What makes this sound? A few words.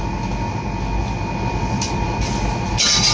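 room noise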